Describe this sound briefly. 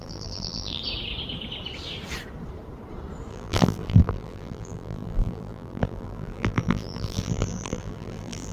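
Outdoor wildlife calls.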